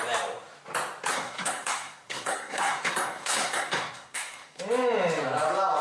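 Table tennis rally: the ball clicking back and forth off the paddles and the table, quick hits a few tenths of a second apart. A voice calls out near the end.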